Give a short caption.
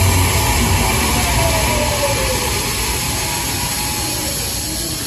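Tokyu 7000 series train's Toshiba IGBT VVVF inverter and traction motors whining under braking. Several tones fall in pitch as the train slows, over wheel and rail rumble that gradually gets quieter.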